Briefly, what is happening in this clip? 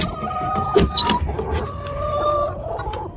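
A flock of chickens clucking and calling close by.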